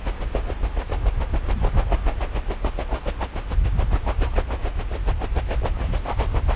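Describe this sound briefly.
A person walking through snow.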